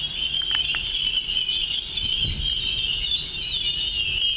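Steel wheels of an ÖBB class 1216 Taurus electric locomotive squealing loudly as it creeps through the station tracks: one steady high squeal, with a few sharp clicks and a low thud about two and a half seconds in.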